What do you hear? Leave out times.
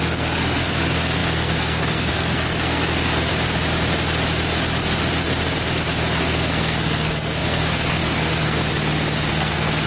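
Ski boat's engine running steadily at towing speed, with water rushing from the hull and wake.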